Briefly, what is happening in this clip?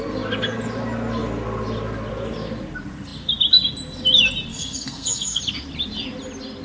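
Farmyard ambience.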